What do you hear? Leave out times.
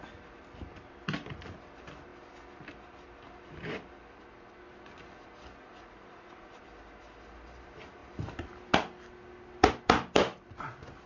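Metal tools and parts being handled off to the side: a few scattered clicks and knocks.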